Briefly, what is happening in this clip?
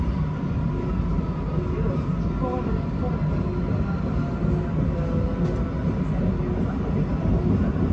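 Siemens Inspiro MRT train running at speed, heard from on board: a steady, dense rumble from wheels on rail with a thin steady whine above it.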